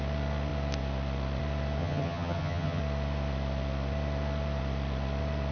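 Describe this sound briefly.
Steady drone of a news helicopter heard from the aircraft, with a low hum, a constant mid-pitched whine and even hiss.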